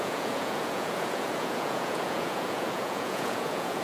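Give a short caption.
Soft wind over marsh reed beds and water lapping the shore, an even steady rushing.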